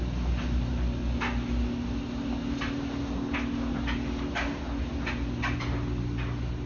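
Footsteps of a person walking across a tile floor, sharp clicks about one to two a second, over a steady low hum.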